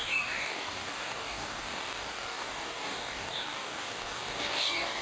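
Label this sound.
deer grazing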